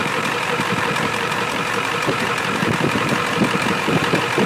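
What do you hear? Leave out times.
Ford 7.3 L IDI V8 diesel idling steadily with a dense, rapid knocking clatter, its tone shifting a few times. The owner is not sure whether the engine has a slight miss or runs normally.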